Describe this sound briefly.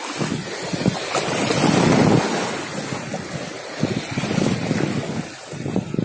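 Choppy sea water washing against breakwater rocks, with wind buffeting the microphone.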